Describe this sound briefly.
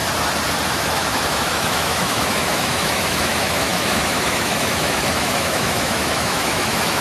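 Small cascades of a rocky creek pouring over and between boulders: a steady rushing and splashing of water.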